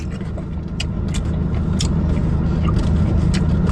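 Steady low rumble of a car idling, heard from inside the cabin and growing slightly louder, with a few faint small clicks.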